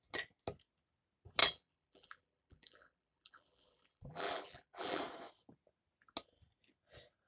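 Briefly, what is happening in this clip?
Close-up chewing and crunching of a pastry tartlet, broken by sharp clicks of a metal fork on a plate.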